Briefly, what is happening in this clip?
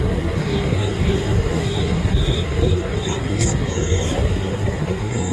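Steady low rumble inside a parked van's cabin, with a few faint, short high whines from the dog waiting on the seat.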